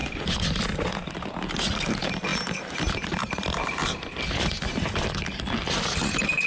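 Footsteps crunching and scuffing through dry desert brush in an irregular run, with rumble from air on the microphone. A short high ringing note sounds near the end.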